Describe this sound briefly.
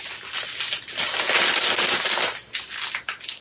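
Small plastic zip-lock bags of diamond painting drills crinkling and rustling as they are handled and sorted.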